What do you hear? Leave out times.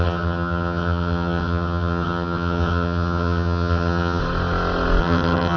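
Gas string trimmer's small engine running at full speed while edging grass.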